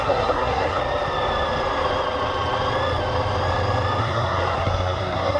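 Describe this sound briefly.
Motorcycle engine running while riding, its pitch drifting gently up and down.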